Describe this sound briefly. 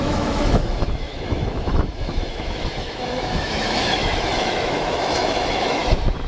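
ChS2T six-axle DC electric locomotive hauling a passenger train past at speed.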